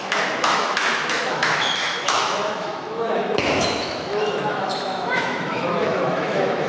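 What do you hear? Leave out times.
Table tennis balls clicking irregularly off tables and bats, over the chatter of people in a large hall.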